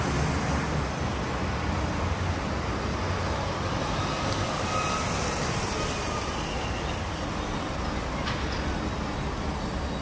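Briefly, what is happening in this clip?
City trams passing on street track amid steady traffic noise: the running rumble of tram wheels on rails, with faint whines that rise and fall in pitch.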